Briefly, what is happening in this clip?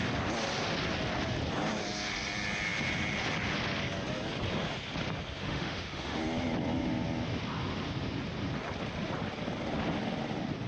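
Motocross dirt bike engine being ridden hard, revving up and easing off again and again, its pitch climbing and falling with throttle and gear changes.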